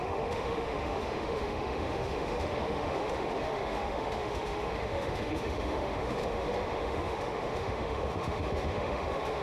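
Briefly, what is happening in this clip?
The 18048 Vasco da Gama–Shalimar Express approaching and running through the station without stopping.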